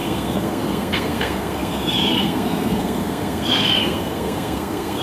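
An animal calling from the trees: short, high calls that fall in pitch, four of them about one and a half seconds apart.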